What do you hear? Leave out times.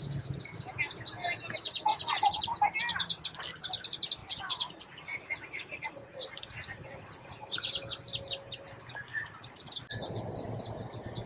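Baya weavers chattering around their nests.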